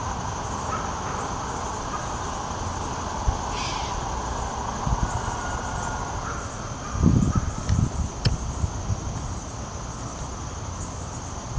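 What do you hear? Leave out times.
Steady chorus of crickets.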